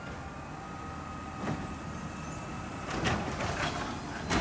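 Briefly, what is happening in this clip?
Garbage truck working: engine running with a pitched whine that rises and falls, broken by sharp clanks and knocks.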